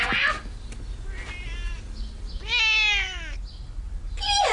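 Siamese cat meowing: four separate meows, each falling in pitch, the loudest a long downward sweep near the end.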